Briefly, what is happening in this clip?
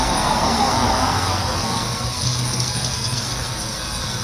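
Insects chirping in an even, steady pulse over a low steady hum from the Federal Signal STH-10 siren, its rotor still coasting down after the 2-minute alert.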